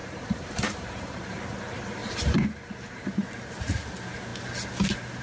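Several dull thumps and knocks of kittens jumping and pouncing on a wooden floor, the loudest about two and a half seconds in, over a faint steady hum.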